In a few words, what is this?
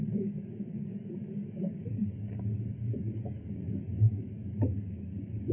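soundtrack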